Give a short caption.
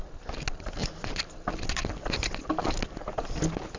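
Mountain bike riding down rocky singletrack: tyres crunching over loose stones while the bike clatters with many irregular sharp knocks as it drops over rocks.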